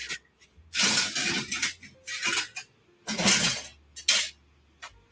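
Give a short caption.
Bookends being crashed into.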